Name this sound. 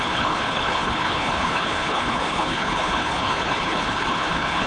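heat gun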